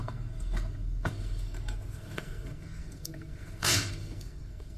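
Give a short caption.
Small plastic clicks and handling sounds as the rotary handle is fitted onto a Legrand 250 A four-pole moulded-case circuit breaker.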